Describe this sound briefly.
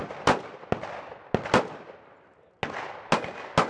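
Gunfire from a competitor shooting a timed three-gun stage: dozens of shots in fast strings broken by short pauses, each shot trailing off in an echo.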